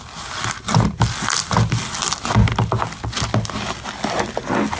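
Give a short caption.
Airy, bubbly slime being pressed and squished by hand in a plastic tub, giving off many small crackling pops as trapped air bursts.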